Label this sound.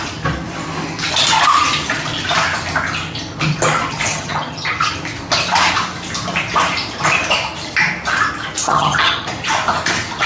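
water splashing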